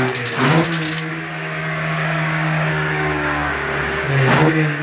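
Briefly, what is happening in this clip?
The engine of the racing car Il Tempo Gigante running at speed with a steady, high hum.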